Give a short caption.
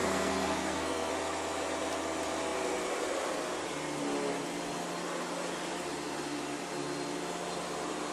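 Hoover Convertible upright vacuum cleaner running over carpet, its motor and beater bar making a steady drone.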